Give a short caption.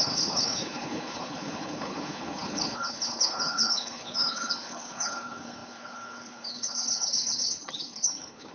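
Eurasian wren singing: short bursts of rapid, high trilled notes, repeated several times with pauses between them.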